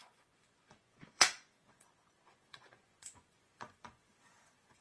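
Stampin' Up Stamparatus stamp-positioning tool being handled: one sharp click about a second in, then a few lighter clicks and taps.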